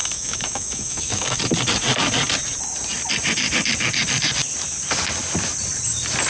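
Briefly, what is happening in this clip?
Forest insects keep up a steady, high-pitched chorus. Over it come irregular rustling, rubbing and knocking from handling wood and materials during shelter-building work.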